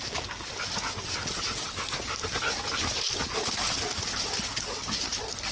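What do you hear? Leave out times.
Footsteps and rustling of a child and dogs moving through leaf litter and undergrowth on a woodland path: a dense crackle of many small crunches.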